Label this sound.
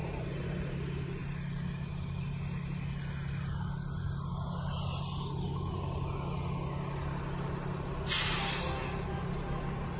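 bus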